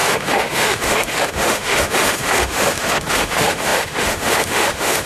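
Wooden screed board dragged back and forth across loose gravel in steady, rhythmic scraping strokes, a few a second. The board is sawing the gravel bed level, cutting down the high spots and filling the lows.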